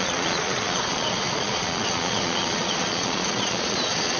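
Steady background hiss with faint, short high chirps every second or so.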